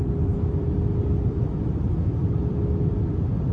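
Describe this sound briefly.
Steady cabin noise inside an Airbus A321-231 on approach: a low rumble of its IAE V2500 engines and the rushing airflow.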